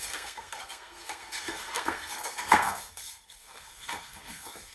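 Large picture book's paper pages being turned by hand: faint rustling and sliding of paper, with a louder flap about two and a half seconds in.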